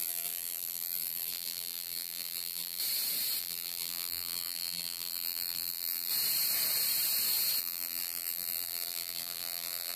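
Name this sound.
compressed air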